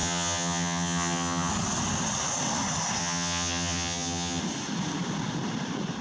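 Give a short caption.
Boeing 737-800's CFM56-7B turbofan engines on landing approach, growing steadily louder as the airliner comes in low.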